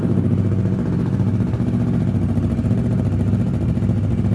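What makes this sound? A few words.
motorcycle engine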